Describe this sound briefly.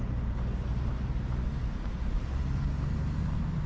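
Steady low rumble of road traffic.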